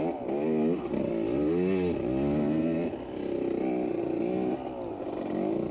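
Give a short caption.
Enduro dirt bike engine heard from on the bike, revving up and down again and again as the throttle is worked while riding, with quick rises and falls in pitch and scattered clattering knocks.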